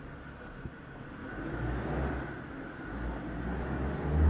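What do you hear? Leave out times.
Cars driving past on a street, engine rumble swelling and fading as each goes by.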